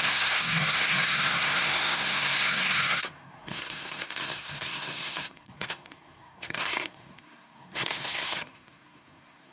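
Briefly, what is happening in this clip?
Welding arc crackling as holes in steel are welded shut.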